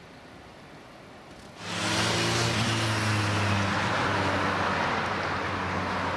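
Road traffic with a motor vehicle engine running close by, a steady low engine hum under tyre and road noise; it starts suddenly about one and a half seconds in and eases off slowly toward the end.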